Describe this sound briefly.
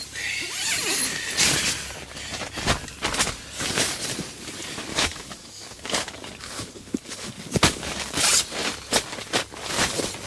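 Footsteps crunching and rustling through the forest floor: dense, irregular crackles for most of the stretch.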